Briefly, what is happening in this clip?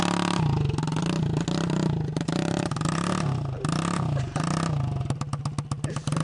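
Romet 777 scooter engine running with its exhaust removed, the open port giving a loud, raw clatter of firing pulses.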